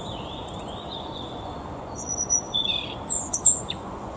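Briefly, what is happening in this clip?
European robin singing.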